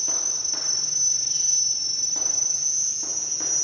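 Steady high-pitched insect chirring in the background, with intermittent short scratching strokes of chalk writing on a blackboard.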